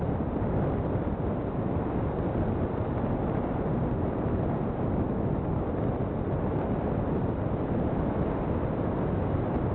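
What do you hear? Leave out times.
Steady, loud rush of airflow over the microphone of a small camera mounted on a model glider in flight.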